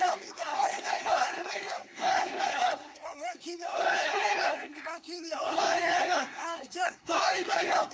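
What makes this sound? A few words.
crowd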